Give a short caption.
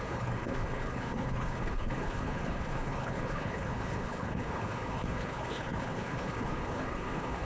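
City street road works.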